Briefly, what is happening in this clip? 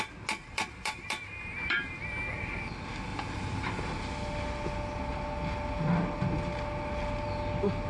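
Hammer striking the steel bar and socket on the pinion nut of a Tata truck differential to tighten it.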